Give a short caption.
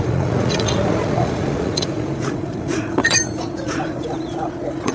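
Light metal clinks from hand work on the engine's crankshaft and connecting rods.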